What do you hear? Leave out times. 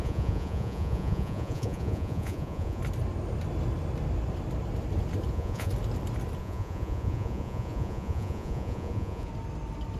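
Peterbilt 579 semi-truck cruising at highway speed, heard from inside the cab: a steady low engine and road rumble, with a few faint clicks and rattles.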